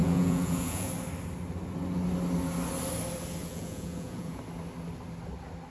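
Diesel multiple unit pulling out of the station, its engines running with a steady low drone that fades as the train draws away.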